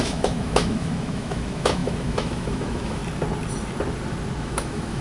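Irregular sharp taps and clicks, about six of them, the loudest at the start and then thinning out to single ones, over a low steady background hum. No thunder is heard.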